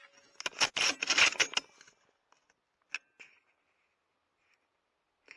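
The tail of a rifle shot at the very start, then the bolt of a custom .308 Win bolt-action rifle being worked: a quick run of loud metallic clacks about a second in, and single clicks, one briefly ringing, around three seconds and near the end.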